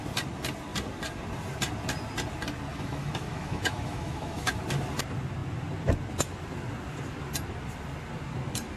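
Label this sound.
wok spatula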